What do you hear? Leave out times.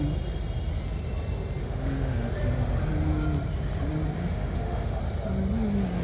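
A man's voice talking in the background, the words not clear, over a steady low rumble.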